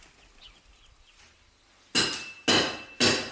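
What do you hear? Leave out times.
Hammer blows striking the wall while a window opening is cleared out: a few irregular knocks, a short pause.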